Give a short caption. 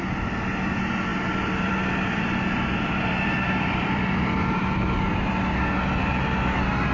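Flatbed tow truck's engine running steadily with its hydraulics working as the bed lowers a disabled car.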